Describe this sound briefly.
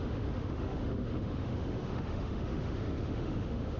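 Motorcycle cruising steadily: a constant engine drone mixed with heavy wind rush on the microphone.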